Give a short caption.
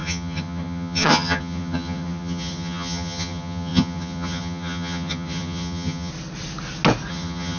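Meat cleaver chopping a boiled whole chicken into pieces on a thick wooden chopping board: about ten sharp single chops at irregular intervals.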